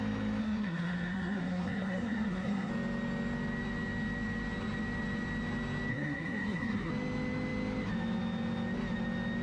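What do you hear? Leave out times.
Turbocharged five-cylinder engine of an Audi S2-R race car under sustained load, its pitch climbing slowly with a few sudden steps as it changes gear, and a thin high whine running above it.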